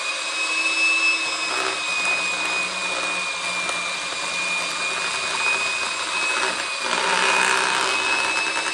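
Electric hand mixer running at a steady high whine as it beats thick cookie dough, getting a little louder and rougher about seven seconds in.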